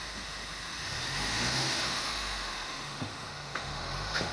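Car engine running with its pitch rising and falling a little, under a broad rushing noise, with a few light clicks in the second half.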